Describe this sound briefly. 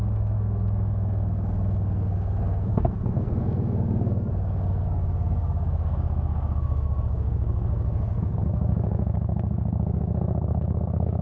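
Motorcycle engine running under way. The pitch climbs as it accelerates and steps at several gear changes.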